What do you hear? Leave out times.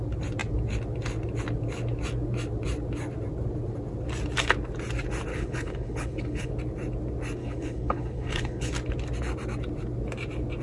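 Wooden graphite pencil scratching on paper in many short strokes as a sketch is drawn, with a few sharper ticks of the pencil against the paper. A steady low hum runs underneath.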